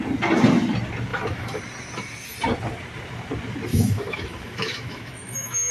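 Automated side-loading garbage truck emptying a wheeled trash cart: a string of bangs and clunks as the hydraulic arm lifts and shakes the cart over the hopper and sets it back down, the loudest about half a second in. The truck's engine runs underneath, with a short hiss of air and a brief steady tone near the end.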